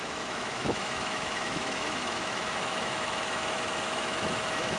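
The 350 small-block V8 of a 1990 GMC Sierra truck idling steadily and running smoothly, heard close up over the open hood, with a steady whine alongside. There is a short thud about a second in.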